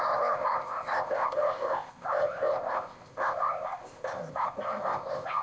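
Barking: quick runs of short, high barks and yelps, about one run a second with brief pauses between.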